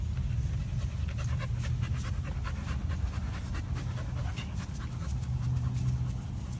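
Springer spaniel panting close by in a quick run of short breaths, over a steady low rumble.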